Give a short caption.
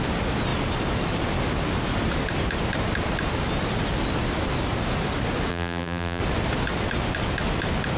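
Mynas at a bird table calling in several short bursts of rapid clicking notes.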